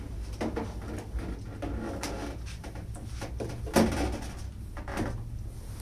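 Scattered light knocks, clunks and rattles of a metal-cased NAD C542 CD player being lifted and turned around on top of a stack of hi-fi units, its cables dragging; one louder knock comes about three and a half seconds in.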